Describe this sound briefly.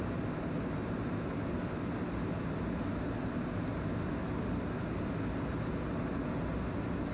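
Twin TF34 turbofan engines of an A-10 Thunderbolt II heard from inside the cockpit, mixed with air rushing past: a steady loud rumble with a strong high hiss, unchanging throughout.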